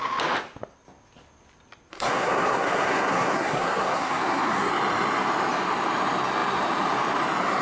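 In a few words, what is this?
gas torch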